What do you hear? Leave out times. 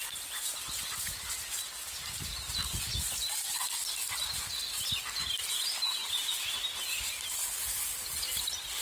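Labrador retrievers moving through long grass: rustling and a dog panting close by, with small birds chirping.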